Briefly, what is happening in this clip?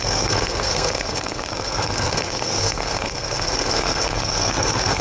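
A car driving on a snow-covered road, heard from inside the cabin: a steady hiss and low rumble with a continual fine crackle of the tyres on packed snow.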